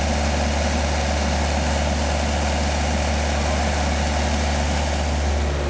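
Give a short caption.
Backhoe loader engine running under load as its boom pushes against a tall tree.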